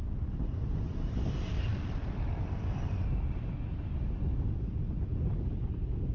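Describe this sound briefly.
Wind buffeting the microphone over a steady low rumble.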